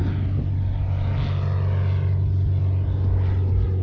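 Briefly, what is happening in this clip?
Propeller airplane flying over, its engine a steady drone.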